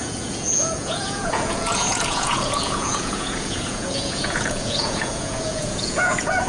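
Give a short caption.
Rural morning ambience.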